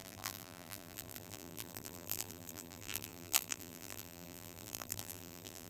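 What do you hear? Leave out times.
Steady sizzling hiss broken by irregular sharp pops and crackles, from whole chickens and vegetables roasting on hooks around a wood-fired metal barrel.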